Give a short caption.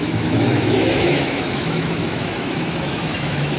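City street traffic: vehicle engines running steadily below.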